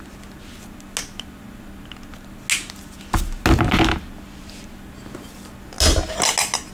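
Sharp clicks and knocks of things handled on a desk: single clicks, then a short cluster of heavier knocks in the middle and another quick cluster near the end.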